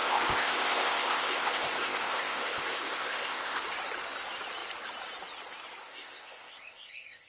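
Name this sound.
pool fountain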